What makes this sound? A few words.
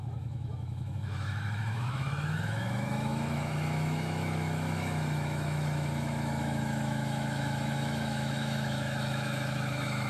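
car engine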